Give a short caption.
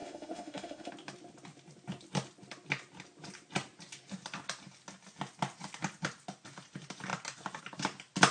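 Small electric food processor running steadily, its blade churning a thick, poorly blending mix.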